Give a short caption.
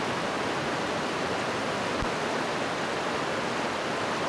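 A fast, shallow stream rushing over rocks, a steady, even sound of water.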